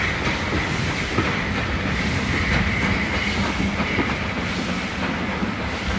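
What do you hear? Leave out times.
Steam locomotive working away from the station: wheel and rail noise with a steady steam hiss, slowly fading as it draws off.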